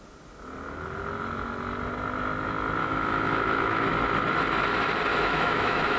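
Motorcycle engine pulling away, its pitch rising as the bike accelerates. Rushing wind noise on the microphone builds with the speed, and the whole sound grows steadily louder from about half a second in until it levels off near the end.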